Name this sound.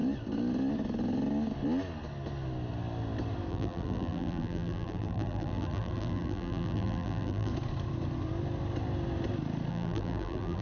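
dirt bike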